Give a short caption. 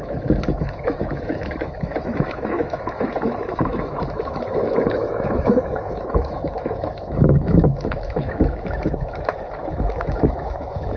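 Muffled underwater sound picked up by a submerged camera.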